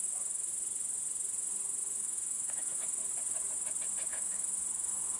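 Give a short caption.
Crickets trilling in a steady, continuous high-pitched chorus, with softer rapid pulsed chirping lower down that comes and goes.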